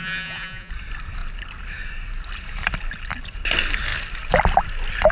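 Sea water lapping and sloshing against a camera at the surface. Several sharp, loud splashes come about four and five seconds in, as a cliff jumper plunges into the sea.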